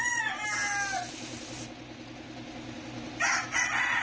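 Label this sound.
rooster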